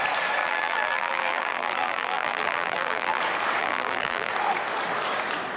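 Crowd applauding a dog's just-finished agility run, a dense, steady clapping that eases off slightly near the end.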